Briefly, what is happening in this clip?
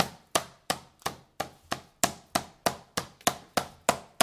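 Metal meat mallet pounding a chicken breast flat under plastic wrap on a plastic cutting board.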